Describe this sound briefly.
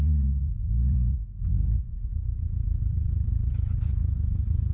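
Off-road 4x4 engine running at low revs, its pitch rising and falling with the throttle.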